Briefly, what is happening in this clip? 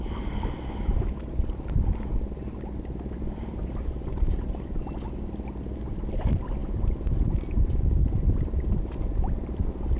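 Wind buffeting the microphone: a gusty low rumble that rises and falls, with a few light clicks.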